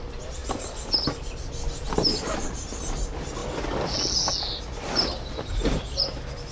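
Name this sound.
bird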